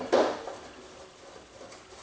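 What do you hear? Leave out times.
Screwdriver work at the back of a flat-screen TV.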